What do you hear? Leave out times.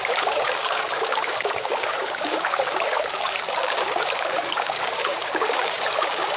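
Stream water running and trickling steadily, with a dense crackle of small splashes.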